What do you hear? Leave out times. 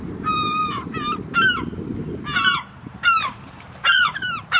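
Gulls calling again and again in short, arched cries, with a low rumble underneath.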